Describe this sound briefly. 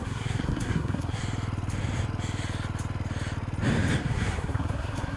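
Jawa 42 motorcycle's single-cylinder engine running steadily under way on a rough off-road track, with crunching and scraping from the tyres on loose stones and sand.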